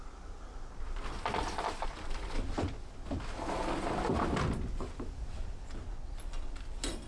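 A sliding glass door rolling open along its track with a low rumble and irregular rattling knocks, then footsteps as a person steps out onto a deck carrying something.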